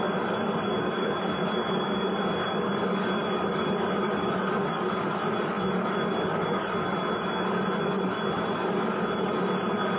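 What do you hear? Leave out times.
Interior running sound of a Hokuetsu Express HK100 electric railcar under way: steady wheel and track noise with a constant high whine from its Mitsubishi IGBT-VVVF inverter and MT68 traction motors.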